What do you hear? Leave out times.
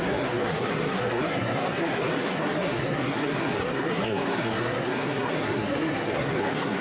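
Steady background noise, an even hiss at a moderate level.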